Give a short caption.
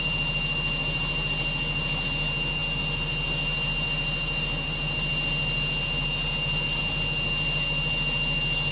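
Logik front-loading washing machine in its final spin, the drum turning at a steady speed: a steady high-pitched motor whine over a low hum.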